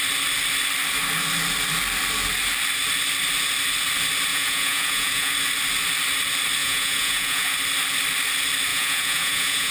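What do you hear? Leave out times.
Snowmobile engine running at a steady cruising pitch over a constant rushing hiss of riding.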